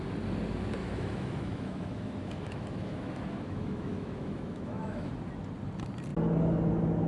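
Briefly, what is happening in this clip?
Motor vehicle engine running.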